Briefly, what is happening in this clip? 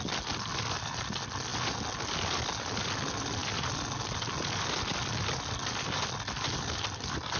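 Loud, steady rolling noise of a scooter ride over pavement, its wheels rumbling, with frequent small knocks and rattles. This rough noise is what makes the recording's audio bad.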